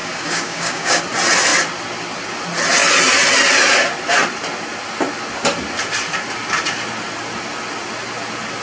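Plywood divider panel scraping against the cabinet as it is pushed into place, with a short rub and then a longer one of about a second and a half, followed by several sharp wooden knocks.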